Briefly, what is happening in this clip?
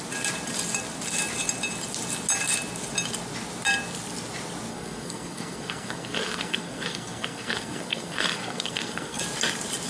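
Crisp, flaky puff-pastry layers of a mille-feuille crackling and shattering as a knife and fork cut down through them.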